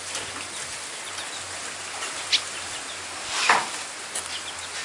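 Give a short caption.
Chickens clucking.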